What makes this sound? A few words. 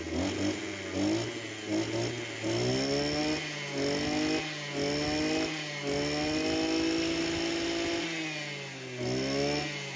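brush cutter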